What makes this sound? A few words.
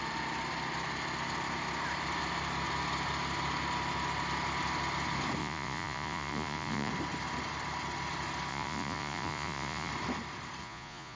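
rice thresher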